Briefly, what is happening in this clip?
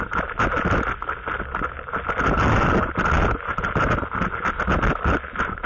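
Inflatable boat under way at speed: spray, wind on the microphone and the hull slapping through the chop over the motor.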